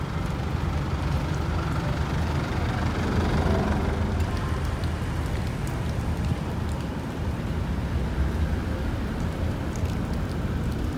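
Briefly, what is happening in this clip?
Cars and SUVs moving slowly through a car park, engines running and tyres hissing on wet pavement, over a steady outdoor rumble.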